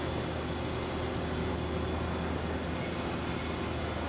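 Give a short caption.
Acer AGS-2040AHD automatic surface grinder running under power: a loud, steady machine hum and whir with a low drone that does not change.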